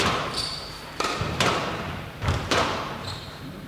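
Squash rally: the ball cracks off the rackets and walls with a sharp strike every half-second to a second, each ringing on in the hall, with a couple of short high squeaks from court shoes.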